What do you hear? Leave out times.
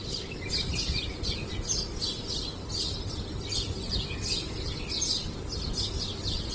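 A dense morning chorus of many birds chirping and squawking without pause, quick high calls overlapping over a low rumble.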